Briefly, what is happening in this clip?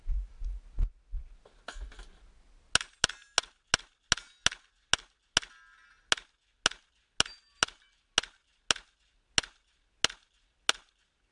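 Close gunfire from a competitor's own guns.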